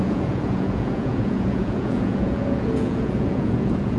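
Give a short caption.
New York City subway train noise: a steady rumble with a low hum that carries on through the platform and stairway.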